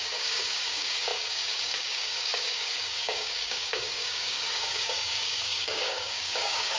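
Sliced onions sizzling steadily in hot oil in an aluminium pot, with a few light clicks and scrapes of a metal spatula against the plate and pot as the onions are pushed in and stirred.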